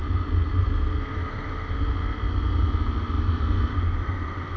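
Honda CRF250 Rally's single-cylinder engine running at road speed while the bike gathers speed, under a heavy low rumble of wind on the microphone.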